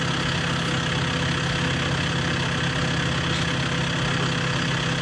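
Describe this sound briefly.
John Deere tractor engine idling steadily.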